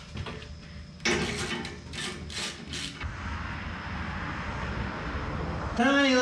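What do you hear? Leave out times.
Knocks and clatter of steel brackets and hand tools being handled.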